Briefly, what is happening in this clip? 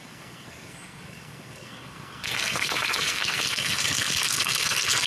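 Whole lambari frying in hot oil in a small pan over a campfire.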